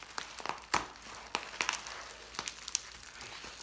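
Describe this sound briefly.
Bubble-wrap packaging crinkling and crackling as a craft knife cuts and tears through it and the packing tape.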